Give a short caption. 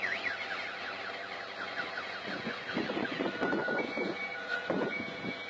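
Carrot harvester running: a steady machine drone with several steady tones from its drive and lifting belts.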